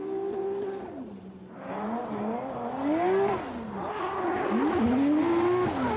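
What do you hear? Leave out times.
Drift cars with engines revving hard and repeatedly rising and falling in pitch as the drivers work the throttle, over the screech of tyres sliding sideways.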